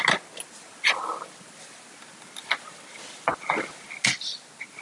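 Irregular clicks and taps of handling as a case is pulled off an iPhone, with one sharper click about four seconds in.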